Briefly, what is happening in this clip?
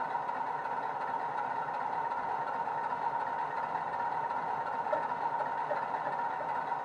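Class 45 diesel engine idle from a Legomanbiffo sound file on a LokSound 5 DCC decoder, played through a small EM1 speaker in a Heljan OO gauge model locomotive: a steady idle.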